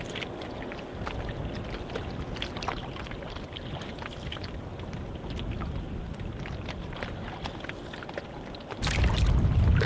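Water sounds around a canoe: lapping with many small splashes and drips. About nine seconds in, a much louder low rumble sets in suddenly.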